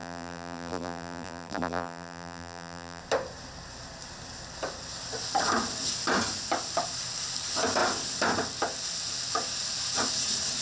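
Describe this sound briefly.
Food sizzling in a hot frying pan while it is stirred, with sharp clicks and taps of a utensil against the pan.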